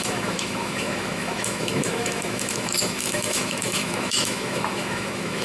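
Pliers twisting a wire tight on a burlap wreath: scattered light metal clicks and ticks amid soft handling of the burlap ribbon, the sharpest click about four seconds in.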